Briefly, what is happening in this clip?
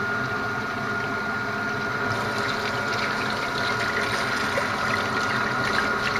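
Kitchen tap running steadily into the sink, over a constant machine hum with a thin steady whine.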